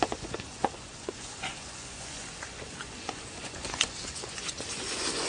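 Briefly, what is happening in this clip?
Footsteps and movement over dry leaves and gravel: scattered small clicks and crackles.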